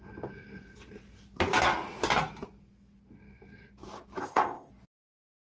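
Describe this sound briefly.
Thin metal trading-card tin being handled and opened: a few sharp clinks and knocks of the tin lid.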